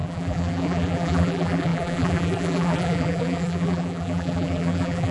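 Monster truck engine running steadily, with a short burst of noise near the end.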